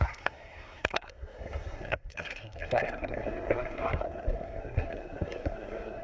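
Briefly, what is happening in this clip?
Water splashing and sloshing against a camera at the surface of a swimming pool.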